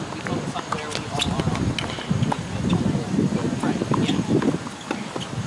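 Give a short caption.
Irregular sharp pops of tennis balls struck by racquets and bouncing on hard courts, over a low background murmur with faint voices.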